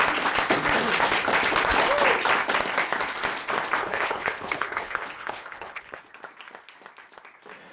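A small audience clapping. The applause starts dense and then thins out and fades away over the last few seconds.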